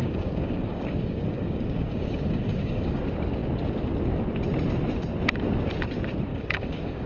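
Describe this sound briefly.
Wind rushing over the camera microphone of a mountain bike descending a dirt downhill trail, mixed with the rattle of the tyres and frame over the ground.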